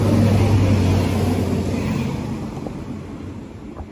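Northern diesel multiple unit passing close along the platform: engine drone with a steady low hum and wheel-on-rail rumble, loudest about half a second in, then fading as the train pulls away.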